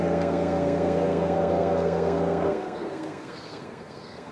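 A boat engine running steadily at idle, then cutting off abruptly a little under three seconds in.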